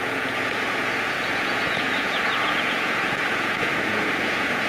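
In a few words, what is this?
ambience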